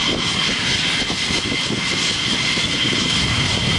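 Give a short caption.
F-104 Starfighter's J79 turbojet running steadily as the jet taxis along the runway.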